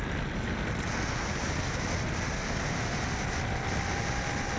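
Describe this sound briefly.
AXN RC plane's electric motor and propeller, heard from the onboard camera.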